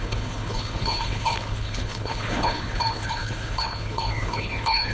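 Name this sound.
animal bell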